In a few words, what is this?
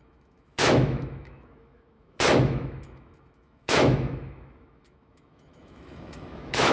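rifle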